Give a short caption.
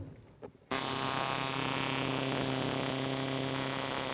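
Electric tattoo machine buzzing steadily.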